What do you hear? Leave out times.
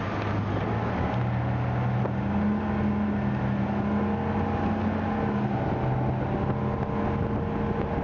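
Rinker 242 Captiva bowrider running at speed, its sterndrive engine droning steadily under the rush of water from the wake and wind buffeting the microphone.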